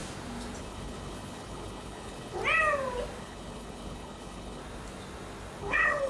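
A cat meowing twice, about three seconds apart; each meow rises quickly in pitch and then slides down.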